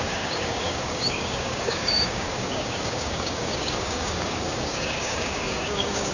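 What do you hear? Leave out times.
A flock of sheep bleating at intervals across an open pasture, several separate calls.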